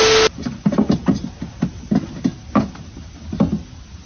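A half-second burst of TV-style static with a steady beep tone from a video transition effect, followed by a series of short, sharp knocks and clicks, irregularly spaced.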